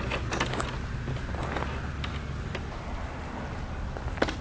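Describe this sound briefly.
Scattered light clicks and knocks over a low steady rumble.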